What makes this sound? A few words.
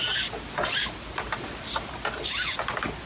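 cord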